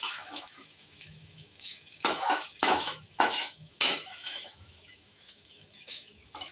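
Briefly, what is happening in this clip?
Steel slotted ladle scraping and clinking against a stainless-steel kadai and tapping against a steel mixer jar as fried urad dal and green chillies are scooped across, in many irregular strokes over a steady faint hiss.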